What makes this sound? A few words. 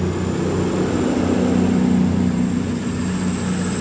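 diesel train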